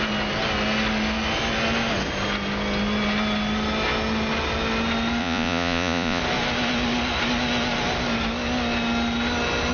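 Mini John Cooper Works Rally T1 rally-raid car heard from inside the cockpit, its engine running hard at high, nearly constant revs over gravel road noise. There is a brief dip in pitch about one and a half seconds in, like a gearshift, and then the pitch climbs slowly.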